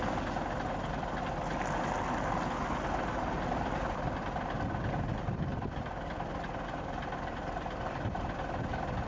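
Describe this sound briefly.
Scania L113CLB city bus's rear-mounted six-cylinder diesel idling steadily.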